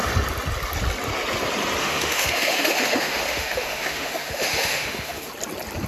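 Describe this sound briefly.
Water gently sloshing and trickling.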